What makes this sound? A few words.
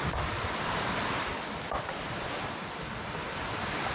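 knocks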